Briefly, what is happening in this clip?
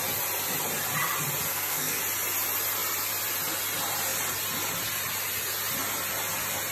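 Vacuum cleaner running steadily, a constant hiss over a low hum, as its crevice nozzle is drawn through a dog's thick coat.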